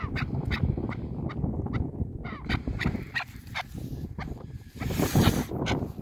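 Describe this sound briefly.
Trapped chukar partridges giving harsh, goose-like calls while one is lifted out of a wire cage trap.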